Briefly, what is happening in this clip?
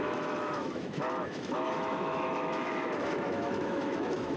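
Train horn blowing chords in blasts over the steady rumble and clickety-clack of the passenger cars on the rails. The blasts run long, long, short, long.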